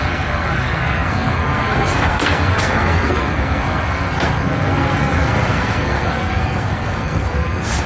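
Steady low rumble and hiss of background noise, with a few light taps and clicks as a metal carpenter's square is handled and set on the plywood.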